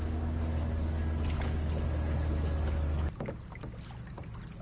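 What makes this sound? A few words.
boat engine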